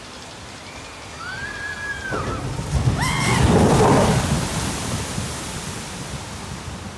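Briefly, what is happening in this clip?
Log flume boat plunging down the water chute and splashing through the channel, over the steady rush of the flume's running water.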